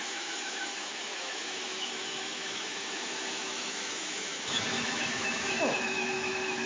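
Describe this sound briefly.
Pneumatic riveting gear at work: a steady loud rush of compressed air.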